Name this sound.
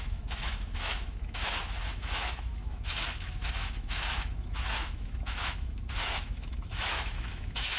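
broom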